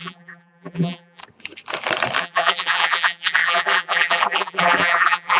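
Trading-card pack wrapper crinkling and rustling as it is handled and worked open, in a dense run of crackles from about one and a half seconds in, after a few light clicks of cards set down on a desk.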